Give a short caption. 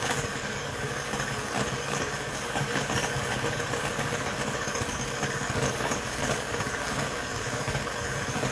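Electric hand mixer running steadily, its beaters whirring through liquid cake batter as the dry cake mix is beaten in.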